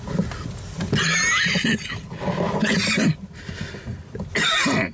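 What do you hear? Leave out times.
Brass T-handle boat drain plug being twisted and worked into the hull's drain hole: irregular scraping and handling noise with several short squeaky bursts.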